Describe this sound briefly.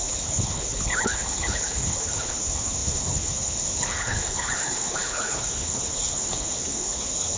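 Cicadas droning in a steady high-pitched chorus.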